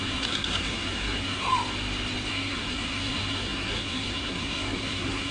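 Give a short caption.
A steady low mechanical hum.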